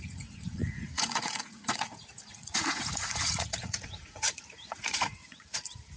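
Scattered knocks and taps on a wooden dugout boat as fishing gear is handled, with a second-long rustle about two and a half seconds in.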